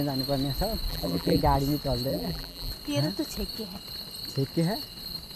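Steady high-pitched chorus of night crickets, with young boys' voices talking and laughing over it. The voices are the loudest sound.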